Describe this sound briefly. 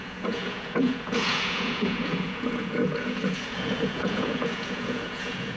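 Ice hockey skates scraping and carving on the ice.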